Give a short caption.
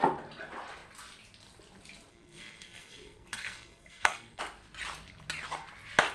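Steel spatula stirring potato curry in a metal kadai: about ten sharp, irregular clanks and scrapes of metal on the pan, over a steady hiss from the simmering gravy.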